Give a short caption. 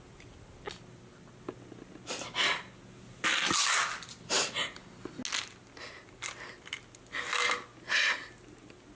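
A young woman crying: sniffles, short gasping sobs and breaths, with capsules clinking as they are shaken out of a plastic pill bottle into her hand.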